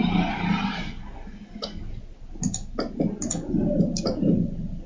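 Push button on an nRF52840 development kit being pressed over and over: a run of faint, irregular small clicks, with a sharper one near the end.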